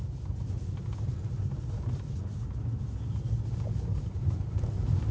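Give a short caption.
Car cabin noise while driving slowly over a snow-covered dirt track: a steady low rumble of engine and tyres.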